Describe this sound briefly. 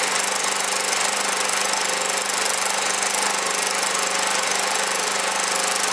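Small stationary engine running steadily at a constant speed, loaded by a generator putting out about 350 watts. It is running on its normal fuel without HHO.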